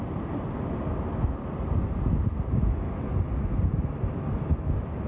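Wind buffeting the microphone: a steady rushing noise with irregular gusty low rumbles.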